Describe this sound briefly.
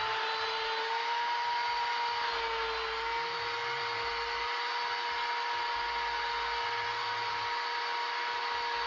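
Vacuum cleaner switched on.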